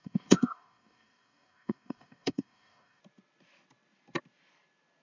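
Computer keyboard keys being typed in a few short, faint groups of clicks with gaps between them.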